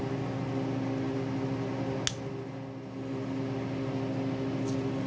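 Steady background hum, with a single sharp click a little before the middle as pliers snip the dried glue holding an electrolytic capacitor on the speedometer circuit board, and a couple of fainter ticks.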